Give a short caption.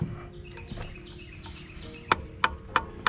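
Light hammer taps on a screwdriver used as a chisel against the plastic fuel filter housing cap of a Ford 6.0 Powerstroke diesel, breaking the stuck cap off piece by piece. A few scattered knocks.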